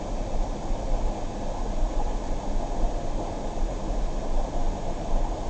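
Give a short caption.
Steady rushing background noise with a low electrical hum underneath, flickering slightly in loudness.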